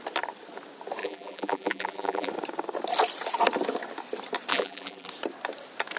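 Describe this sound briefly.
Irregular knocks, clicks and rubbing from someone shifting about on an inflatable paddleboard and handling the phone that is recording.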